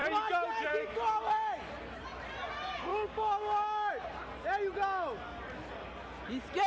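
Spectators shouting and yelling encouragement, a string of loud yells over a steady crowd murmur, with an especially loud yell near the end.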